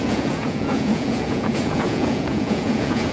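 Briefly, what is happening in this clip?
Train running across a steel truss rail bridge, heard from aboard: a steady rumble of wheels on the rails with irregular clacks.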